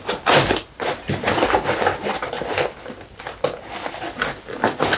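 YKK #10 zippers on the sides of a plate carrier being zipped closed by hand: rasping runs of zipper teeth with nylon fabric rustling and handling noise. A sharp knock about half a second in.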